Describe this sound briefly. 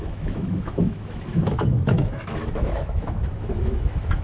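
Wind rumbling on the microphone aboard a small fishing boat at sea.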